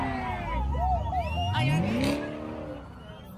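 A car doing a burnout: the engine revs up twice, with wavering tyre squeal in between, the noise dying away near the end.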